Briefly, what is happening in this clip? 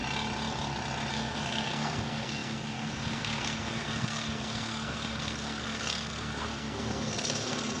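Pneumatic jackhammers breaking up sandstone on a rock face, several running at once with a dense, steady clatter.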